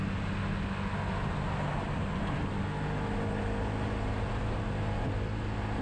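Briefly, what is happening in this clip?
Yamaha SMax scooter's 155 cc single-cylinder engine running at a steady cruise.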